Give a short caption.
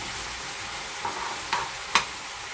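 Chopped vegetables sizzling steadily in a frying pan while being stirred with a metal fork, with sharp clinks of the fork against the pan now and then.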